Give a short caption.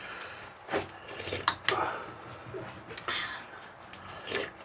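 Cutlery and bowls clinking during a meal.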